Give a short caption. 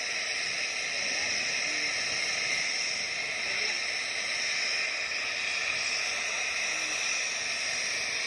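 Helicopter's turbine engines running on the ground: a steady high whine over a loud even hiss, with no rotor beat.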